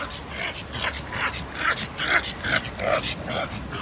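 A pug panting while it trots, in quick short puffs about three a second.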